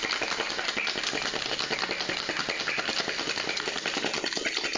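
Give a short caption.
Ice cubes rattling inside a cocktail shaker that is being shaken hard in a fast, steady rhythm, chilling and mixing the drink. One large cube and two small cubes knock against the tin with each stroke.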